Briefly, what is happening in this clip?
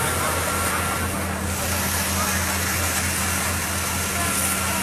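A vehicle engine running steadily with a low, slightly pulsing hum, with faint voices in the background.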